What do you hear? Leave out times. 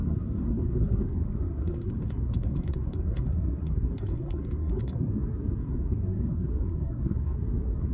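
Steady low rumble of a car driving along a road, engine and tyre noise together.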